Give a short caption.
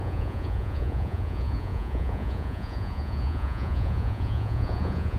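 Lakeside outdoor ambience: a steady low rumble under a soft, even hiss.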